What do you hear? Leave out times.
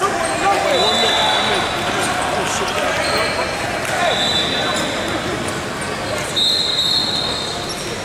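Basketball game on a hardwood gym floor: balls bouncing, sneakers squeaking, and indistinct shouts from players and onlookers, echoing in the large hall.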